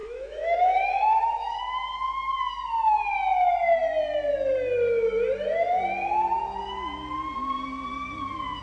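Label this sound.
gunshot, siren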